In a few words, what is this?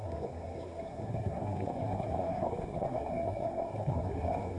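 underwater bubbles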